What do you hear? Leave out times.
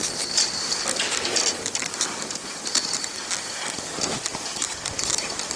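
Skis scraping and hissing over packed snow while being towed up a drag lift, with many scattered small clicks and rattles.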